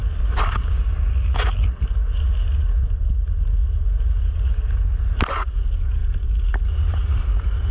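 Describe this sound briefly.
Wind rumbling on the action camera's microphone while gliding on clear lake ice under a wing sail, with a faint hiss of skate blades on the ice.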